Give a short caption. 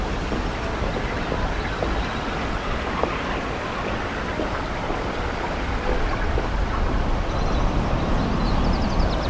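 Outdoor ambience.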